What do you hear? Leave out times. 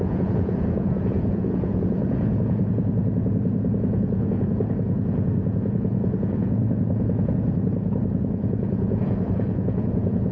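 Passenger express train running along the line, a steady loud rumble with a low hum and no break.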